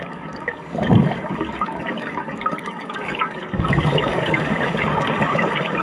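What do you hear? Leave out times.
Scuba regulator exhaust bubbles rushing and gurgling past the underwater camera, swelling and fading in waves with each exhalation.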